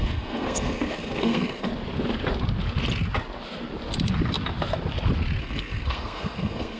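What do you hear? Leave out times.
Mountain bike rolling down a rocky sandstone trail.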